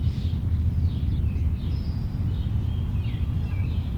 Soundscapes > Nature
Chipping Sparrow breezy Sunday 5 18 2025 MKH8070
The pleasant trilling of the pretty Chipping Sparrow ( Spizella-passerina) recorded on Sunday May 18, 2025 in a small town in Illinois. I've always enjoyed hearing the trill of this pretty bird. Since they are migratory, they are not around in Illinois during winter, so it is very good to be hearing them once again. I've always thought the gentle trilling of the Chipping Sparrows sounds a bit like a high-pitched sewing machine. Equipment- Sound Devices MixPre 3 ii Microphone- Sennheiser MKH 8070